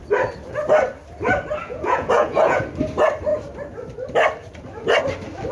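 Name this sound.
dogs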